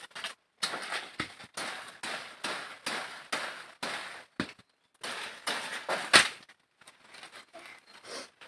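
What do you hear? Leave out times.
Cacao tree branches and leaves rustling and cracking as someone climbs through them, with several sharp knocks and snaps.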